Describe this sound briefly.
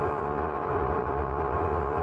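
Steady electrical and fan hum from running equipment, with several held tones that do not change, and a few faint clicks.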